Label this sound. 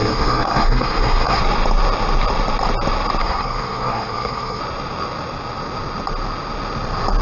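river rapids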